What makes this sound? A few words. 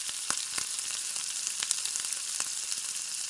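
frying food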